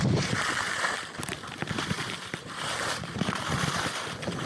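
Skis hissing and scraping over packed, chopped-up snow on a downhill run, sped up to double speed, with a rising and falling hiss and scattered crackles.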